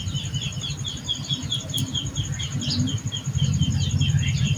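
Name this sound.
chirping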